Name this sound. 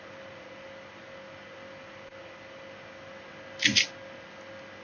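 computer mouse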